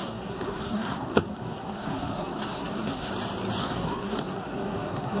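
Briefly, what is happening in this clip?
Roadside ambience.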